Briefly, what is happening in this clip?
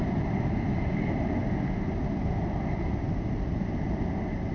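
Jet engines of a four-engine Boeing 747SP, one of them a Pratt & Whitney Geared Turbofan demonstrator, as the airliner climbs away after takeoff: a loud steady rumble with faint whining tones that slowly fades as it draws off.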